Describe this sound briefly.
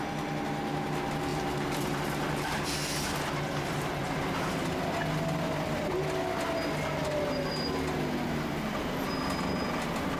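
Scania L94UB single-deck bus heard from inside the saloon while under way: engine and drivetrain running, the pitch shifting as the bus speeds up and eases off, with road noise and a few short knocks from the body.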